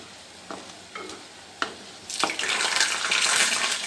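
A flat spatula stirs fried thaen mittai balls through sugar syrup in an aluminium pressure-cooker pan, knocking and scraping the metal every half second or so. A bit over halfway a loud, steady hiss starts and holds.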